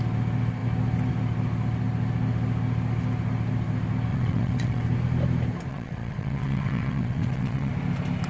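Truck engine running at low speed, a steady low hum that drops and changes about five and a half seconds in as the truck begins to creep forward, with a few faint clicks.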